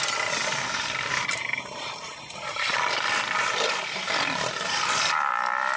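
Lions growling over a Cape buffalo they have pulled down. About five seconds in comes a loud drawn-out call lasting just under a second.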